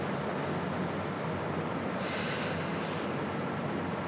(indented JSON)
{
  "title": "Myrtle Av/Fresh Pond Rd, Queens, NY, USA - Traffic in Myrtle Av/Fresh Pond Rd",
  "date": "2022-03-12 16:50:00",
  "description": "Sounds of traffic at the intersection between Fresh Pond Road and Myrtle Avenue.",
  "latitude": "40.70",
  "longitude": "-73.89",
  "altitude": "25",
  "timezone": "America/New_York"
}